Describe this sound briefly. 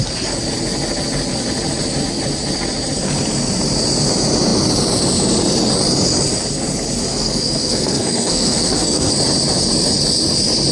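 Handheld gas torch burning with a steady hiss while it is swept over freshly poured epoxy to pop air bubbles.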